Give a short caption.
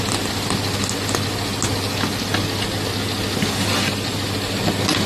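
Small plastic LEGO pieces clicking and tapping as they are handled and fitted together.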